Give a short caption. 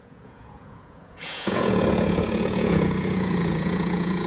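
Cordless handheld vacuum running against a bee-covered wall, sucking up honey bees.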